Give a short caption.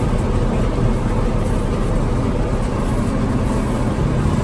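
Gleaner F2 combine running while harvesting corn, heard from inside the cab as a steady, loud mechanical drone of engine and threshing machinery.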